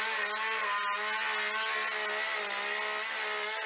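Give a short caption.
Two-stroke chainsaw running at high revs with a steady engine note as it cuts into a wooden block. The sound starts abruptly a moment in, after a brief gap.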